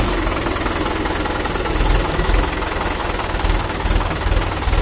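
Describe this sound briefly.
Mahindra 475 DI tractor's diesel engine running with a steady knocking clatter in a regular beat.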